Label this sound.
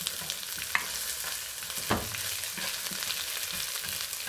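frying pan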